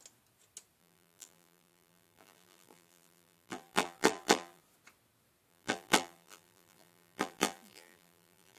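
Steel dental pick clicking and scraping in the set-screw hole of a Shopsmith Mark V headstock as it digs out putty. Scattered light ticks, then groups of sharper clicks with a faint ring about halfway through and again near the end.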